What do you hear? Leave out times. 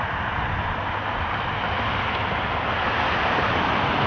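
Jet engines of a taxiing Airbus A320-family airliner running with a steady rushing whine.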